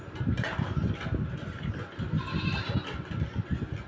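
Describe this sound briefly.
A metal ladle stirs and scoops a red iced drink, sloshing the liquid and clinking against the bowls and the ice.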